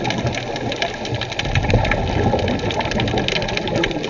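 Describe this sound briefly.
Muffled underwater water noise, sloshing and rushing as heard from a camera submerged in the sea.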